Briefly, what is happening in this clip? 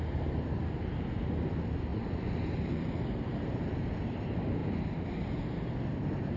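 Wind rumbling steadily on the microphone, with road traffic going by.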